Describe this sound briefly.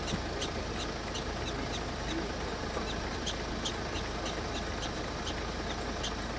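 Steady low rumble of an idling vehicle engine.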